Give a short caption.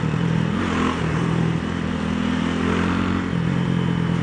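Honda CB300R single-cylinder motorcycle engine pulling through traffic, its pitch rising under throttle and dropping back at each gear change or roll-off, several times over.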